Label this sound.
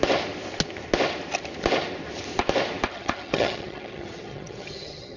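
gunfire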